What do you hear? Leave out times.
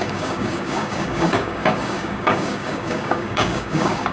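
A plastic rolling pin rolling a thin sheet of dough: a quiet steady rubbing, broken by scattered sharp knocks against the surface.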